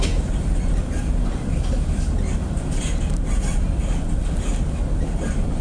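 PCC series 7700 tram running on its rails: a steady rumble with a few sharp clicks.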